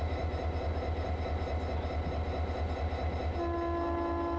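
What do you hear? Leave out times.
Diesel-electric freight locomotive idling with a steady low rumble, with two long blasts of a multi-tone air horn sounding a chord of several notes.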